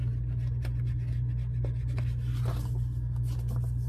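Ink blending tool's foam pad rubbing and dabbing ink along the edges of a paper pocket: a few faint, short scratchy strokes over a steady low hum.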